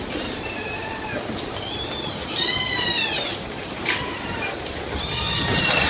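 Cream Scottish fold kitten mewing: several thin, high-pitched mews that rise and fall. The clearest comes about two and a half seconds in and another near the end, with a few faint clicks between them.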